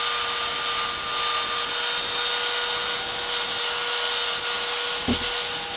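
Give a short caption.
Chicago Electric finger sander (a narrow-belt electric file) running steadily with a constant motor whine, its belt hissing against carved wood as it sands the snout of a small carved bear.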